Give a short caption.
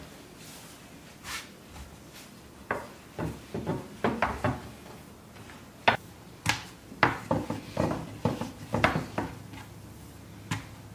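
Wooden rolling pin rolling and knocking on a wooden board while dough balls are rolled out into thin rounds: irregular soft knocks and clacks, in clusters with short pauses between them.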